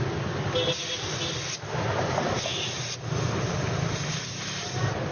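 Air hissing at a motorcycle's rear tyre valve in three bursts of about a second each, over a steady low hum.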